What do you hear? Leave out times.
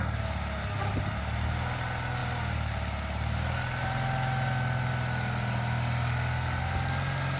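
Gehl 360 skid steer loader running steadily as it is driven and its loader arms are raised.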